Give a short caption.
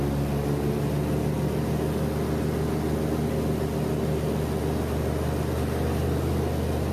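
Airboat's engine and aircraft-style propeller running loud and steady while the boat travels across the marsh.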